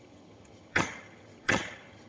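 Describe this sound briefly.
Hammer blows driving a steel tent-pole stake into the ground.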